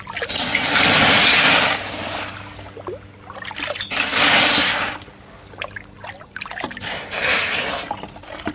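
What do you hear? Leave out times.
Ladlefuls of water poured over a freshly tinned frying pan and splashing into a bucket below, cooling and rinsing the hot pan.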